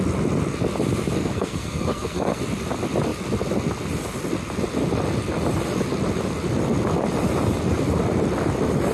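Wind rushing over the microphone of a camera carried on a moving bicycle, a steady low rumble with a few light clicks scattered through it.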